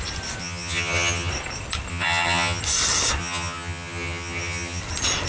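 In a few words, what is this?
bird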